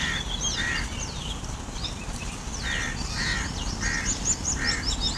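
Birds calling: a short repeated call in runs of two or three, about every half second, over the high chirps and whistles of smaller birds.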